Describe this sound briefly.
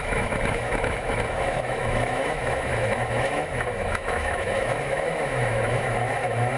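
Rallycross race car's engine heard from inside the cockpit under race load, its pitch rising and falling over and over as it accelerates, shifts and slows through the corners.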